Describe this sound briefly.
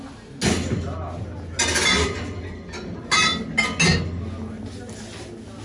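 Wine glasses and tableware clinking and knocking on a wooden barrel top.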